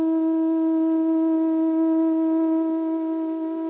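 A conch shell (shankha) blown in one long, steady note.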